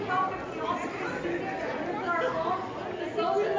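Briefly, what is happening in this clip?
Many people talking at once: the general chatter of an audience between performances, with no one voice standing out.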